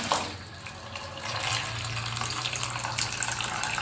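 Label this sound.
water tap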